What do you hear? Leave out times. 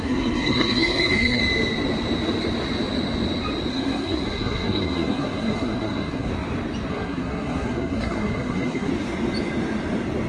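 Double-stack intermodal freight train rolling past: a steady rumble of wheels on rail.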